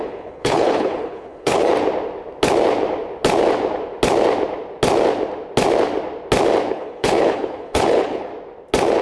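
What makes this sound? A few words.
pistol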